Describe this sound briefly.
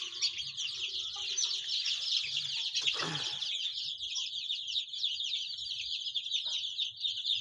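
A flock of kampung chicks peeping nonstop, many high-pitched cheeps overlapping into one dense chorus.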